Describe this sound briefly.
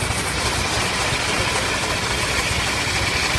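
Heavy tractor-pull machinery running.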